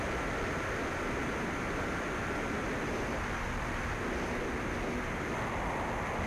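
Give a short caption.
Electric RC plane's brushless motor (NTM 35-30A 1400kv) spinning a 9x6 propeller, whining over the rush of airflow, heard from on board the plane in flight.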